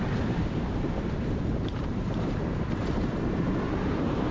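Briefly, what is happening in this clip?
Steady wind rumble on the microphone of a camera carried on a moving bicycle, from the rider's own speed through the air.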